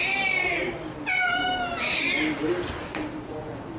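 Domestic cat meowing three times in quick succession, short calls within the first two and a half seconds, the middle one the loudest. A single sharp click about three seconds in.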